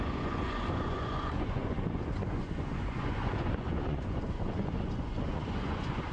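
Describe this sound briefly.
Wind rushing over the camera microphone on a moving motorcycle at about 30 km/h, a loud, steady low rumble with the bike's engine running underneath.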